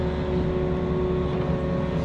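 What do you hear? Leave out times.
Mini excavator's diesel engine running steadily with a constant hydraulic whine, and a few metallic knocks from the machine working.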